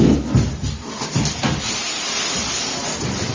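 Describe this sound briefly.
A large cardboard carton and its packing being handled: scraping and sliding of cardboard, rustling plastic wrap and polystyrene, with a few dull knocks.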